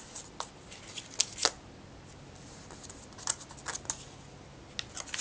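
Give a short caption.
Pages of a thick spiral-bound sketchbook, stuck with photos and fabric swatches, being handled and turned: scattered paper taps and crinkles.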